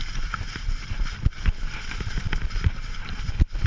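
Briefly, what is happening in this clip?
Mountain bike ridden over a rough, leaf-covered dirt trail, picked up by a handlebar-mounted camera: a steady rattling rumble of the bike and its tyres over roots and dry leaves, with frequent knocks and wind on the microphone.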